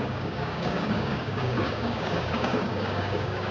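Swimmers splashing in a pool, a steady wash of kicking and arm strokes with small irregular splashes.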